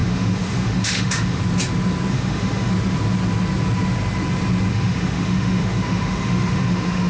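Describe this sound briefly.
Steady running noise inside the driver's cab of a Stadler FLIRT3 electric multiple unit: a low rumble with a thin, steady high whine through it and a few sharp clicks scattered across it.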